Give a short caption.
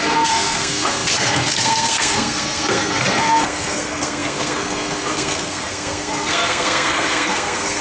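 Automatic block-bottom paper bag packing machine running: a series of sharp mechanical clicks and knocks from its moving parts over a steady machine hum.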